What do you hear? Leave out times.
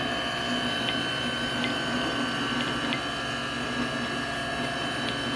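Taft Pierce 1 TP reciprocating surface grinder running under power: a steady motor whine and hum.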